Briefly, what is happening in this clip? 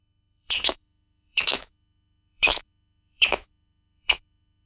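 Quokka biting and chewing a green leaf.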